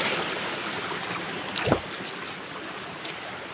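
Flowing stream water, a steady rush that grows fainter, with a brief thump about one and a half seconds in.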